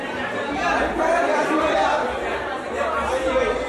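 Chatter of many overlapping voices: press photographers talking and calling out to a guest as she poses, echoing in a large hall.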